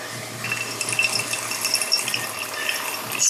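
Glass water bong drawn on: faint bubbling of water in the base as smoke is pulled through. Near the end comes a short, louder rush of air as the bowl is pulled and the chamber is cleared.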